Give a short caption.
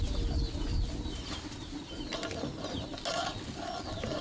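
Scattered clicks and knocks throughout.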